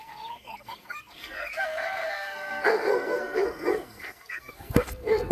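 A free-range flock of chickens clucking, with a rooster crowing in the middle. A few loud knocks come near the end.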